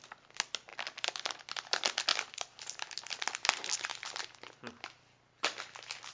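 Metallized plastic inner bag of rice crackers crinkling and crackling as hands pull it open: a dense run of crackles, a short pause about five seconds in, then more crinkling.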